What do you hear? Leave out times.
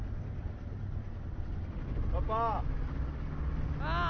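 A small boat's outboard motor running steadily.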